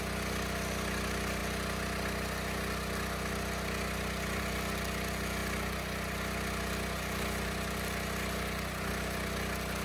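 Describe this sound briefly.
DuroStar DS4000WGE generator-welder engine running steadily.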